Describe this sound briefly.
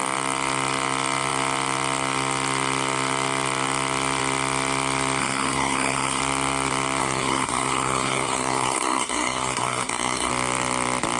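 Nova-1 4.5cc side-port model diesel (compression-ignition) engine running at speed, spinning a 14x7 propeller.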